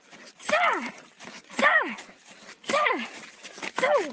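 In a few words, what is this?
punches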